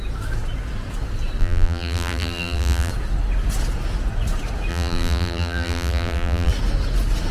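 Outdoor ambience: birds chirping now and then, short high calls scattered through, over a steady low rumble of wind. A few light clicks of footsteps on the path.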